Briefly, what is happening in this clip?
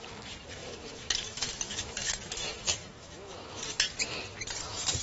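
Scattered light metallic clicks and rattles of galvanized lacing wire being pulled from a coil and worked by hand, at irregular moments over a low background rumble.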